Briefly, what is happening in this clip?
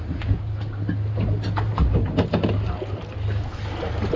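A fishing boat's engine running under wind and water noise, with scattered knocks.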